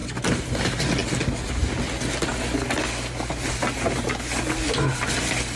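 Paper slips and cards rustling and crinkling as a hand rummages through a box of them, with many small irregular ticks and taps.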